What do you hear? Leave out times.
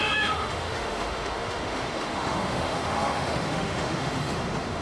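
Busy city road traffic with vehicle horns honking over it.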